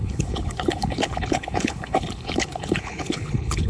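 A basset hound's wet mouth after drinking from a water bowl: a quick, irregular run of small smacks, clicks and drips as water and drool drip from his jowls, over a low rumble.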